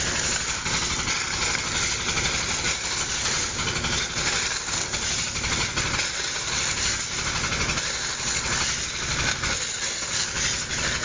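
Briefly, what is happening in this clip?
An engine running steadily under a loud hiss and clatter of water and river gravel pouring from a pipe into a truck bed, with shovels scraping through the gravel.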